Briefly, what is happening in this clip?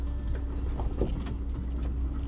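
Ford Bronco driving slowly over a rough dirt trail, heard from inside the cabin: a steady low rumble of engine and tyres, with scattered knocks and rattles as the suspension goes over ruts and rocks.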